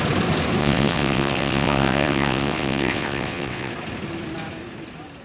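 Outdoor street noise with indistinct voices of people talking in the background, steady throughout and fading out near the end.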